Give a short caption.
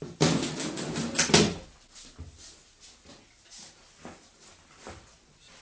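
Rustling and handling noises of a backpack being packed.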